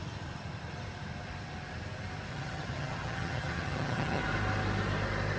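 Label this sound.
vehicle engine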